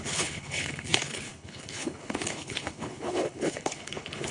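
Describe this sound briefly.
Taped brown-paper parcel wrapping crinkling and tearing as it is cut open and pulled apart by hand, in irregular crackles with a few louder rips.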